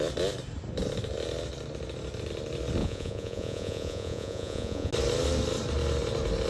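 Small motorcycle engines running at a steady speed while riding, with a slight wavering in pitch; the sound cuts out for an instant just after halfway, then resumes.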